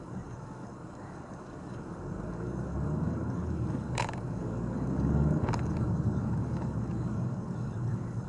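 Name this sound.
car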